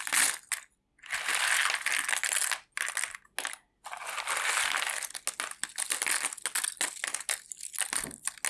Sound effects > Objects / House appliances
GAMEBoard Handling Jigsaw Puzzle Pieces in a box
Handling jigsaw puzzle pieces in a cardboard box recorded with a H4n in stereo.